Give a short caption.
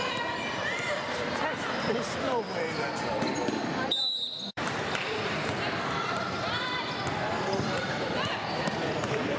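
Basketball being dribbled on a hardwood gym floor during play, with players and spectators calling out and talking over it.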